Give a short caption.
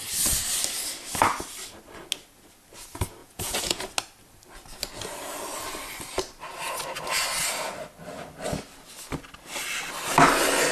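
Cardboard gift box being handled and turned over by hand: fingers rubbing and sliding on the cardboard, with several sharp taps and knocks against it.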